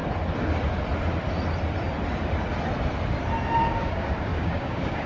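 Loaded bulk-cement tank wagons of a heavy freight train rolling past on a curving upgrade: a steady low rumble of steel wheels on rail, with a brief high squeal about two-thirds of the way through.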